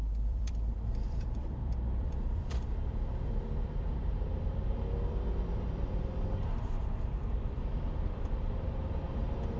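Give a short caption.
Seat Ibiza 1.8 20V turbo four-cylinder heard from inside the cabin while driving: a steady low engine and road rumble, shifting a few times as the car changes speed.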